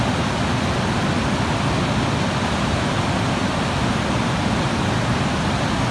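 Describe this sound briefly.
Rapids of a rocky mountain river rushing steadily over boulders, an even, unbroken wash of water noise.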